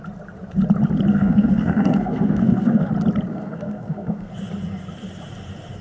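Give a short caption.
Scuba diver breathing through a regulator: a short hiss of the demand valve on each inhale.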